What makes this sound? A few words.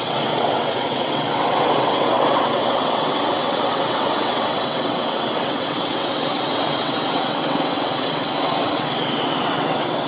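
insects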